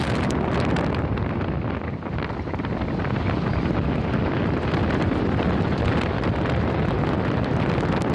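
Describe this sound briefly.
Wind buffeting a phone's microphone held out the window of a fast-moving car on a dirt road, a loud steady rush with the car's road noise underneath.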